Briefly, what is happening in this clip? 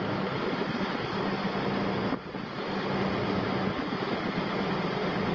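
Heavy diesel truck engine, the crane truck's 12.7 L Detroit Diesel Series 60 six-cylinder, running steadily with a constant low hum under dense mechanical noise.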